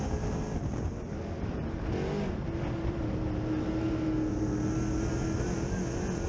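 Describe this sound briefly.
Dirt late model's GM 604 crate V8 at racing speed, heard from inside the car's cockpit.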